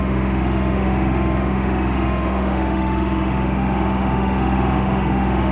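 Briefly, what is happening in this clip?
Motor boat's engine running steadily, heard from on board.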